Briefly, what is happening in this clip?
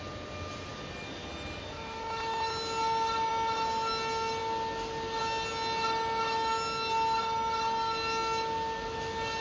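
A five-axis machining center's high-speed spindle milling an aluminium aerostructure part, giving a steady high-pitched cutting whine.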